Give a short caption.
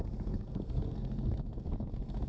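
Vehicle on the move: a steady, loud low rumble of engine and running noise.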